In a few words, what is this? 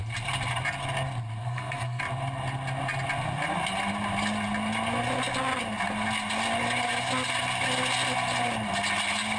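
race car engine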